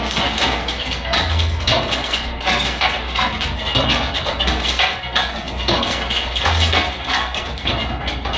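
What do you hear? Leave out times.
Manual roller bender being worked by its lever handle, rolling a steel tube into a ring: irregular metallic clicks, knocks and creaks from the rollers and handle, with a few dull thumps, over a steady low rumble.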